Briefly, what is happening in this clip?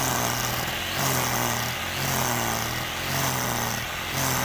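Petrol brush cutter with a nylon-line trimmer head running at cutting speed.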